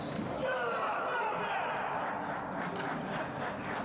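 Men's voices shouting and calling in a large echoing sports hall during a futsal match, with a sharp knock of a ball strike near the start.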